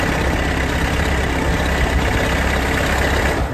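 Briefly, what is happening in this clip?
The AECT 3500 compressed earth block machine running steadily, powering its hydraulics while the press plate is lowered.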